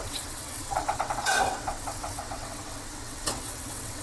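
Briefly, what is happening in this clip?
Chicken pieces deep-frying in hot oil with a steady sizzle, while a metal slotted spatula knocks and scrapes against the kadai several times.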